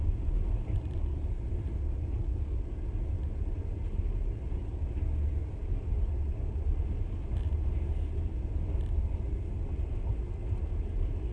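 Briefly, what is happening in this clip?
Passenger train running at speed, a steady low rumble of wheels on rails heard from inside the carriage, with a few faint clicks.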